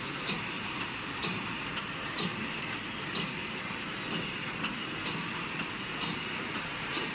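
Automatic welded wire mesh machine running: a steady mechanical clatter with a sharp clack about once a second.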